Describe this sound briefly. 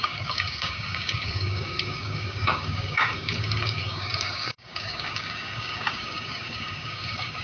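A pot of spiced rice porridge broth on the stove. First there are a few light clinks of a ladle against the metal pot.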